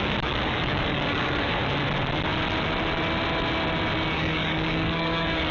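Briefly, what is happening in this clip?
Radio-controlled model plane's motor and propeller, heard close up from a camera mounted on the plane: a loud, steady drone over wind rush.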